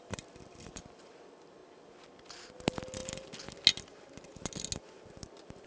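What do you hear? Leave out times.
Spark plug socket and extension clicking and clinking against the cast-iron exhaust manifold of a Ford 302 V8 as the tight spark plugs are loosened and drawn out.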